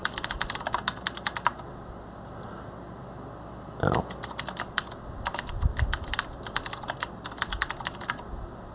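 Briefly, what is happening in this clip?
Typing on a computer keyboard in quick bursts of keystrokes with short pauses between them.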